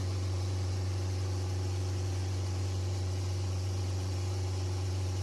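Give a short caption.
Long-tail boat engine running steadily.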